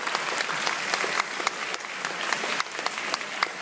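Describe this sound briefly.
Audience applauding.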